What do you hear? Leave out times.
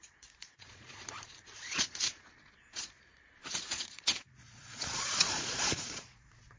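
Camping gear being handled: many small clicks and light rustling as a tent cord is worked.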